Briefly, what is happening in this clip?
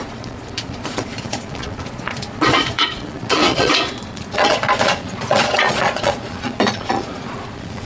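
Clay and metal cookware being handled over a wood fire: clusters of sharp clinks and knocks, some with a short ring, separated by quieter stretches of steady low background.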